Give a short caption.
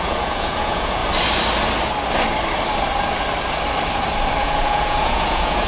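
Hino heavy truck's diesel engine running with a low rumble as the truck pulls slowly forward.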